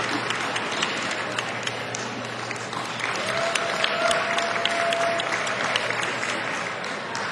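Audience applauding, a dense patter of hand claps that slowly dies down toward the end.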